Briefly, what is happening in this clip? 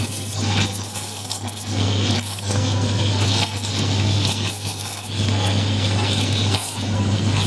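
Espresso machine steam wand hissing steadily in a stainless steel pitcher as it steams and froths milk, surging unevenly, over a steady low machine hum.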